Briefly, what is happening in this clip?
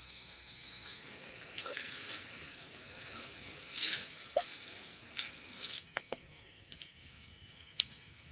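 Steady, high-pitched insect chorus of a tropical forest.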